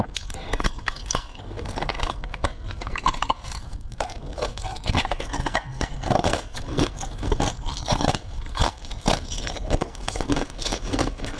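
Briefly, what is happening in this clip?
Hard ice cubes crunched and chewed close to a clip-on microphone: a dense run of sharp, cracking crunches that goes on almost without pause, thinning out now and then between bites.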